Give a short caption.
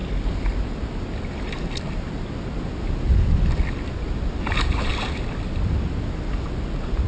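Water lapping and splashing beside a kayak, with a few brief splashes from a hooked smooth-hound thrashing at the surface.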